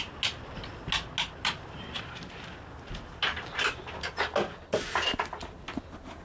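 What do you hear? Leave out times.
Irregular sharp knocks and clicks of someone moving about inside a wooden bungalow, such as footsteps on the board floor and handling of wooden fittings.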